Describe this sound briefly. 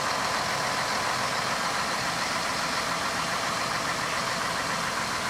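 Antique fire engine running steadily, its engine driving the fire pump, a constant unchanging mechanical noise.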